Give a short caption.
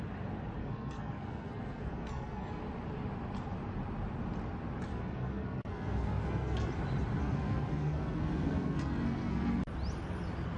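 Steady road traffic noise from a busy road: a continuous low rumble of engines and tyres, with the level shifting abruptly a few times.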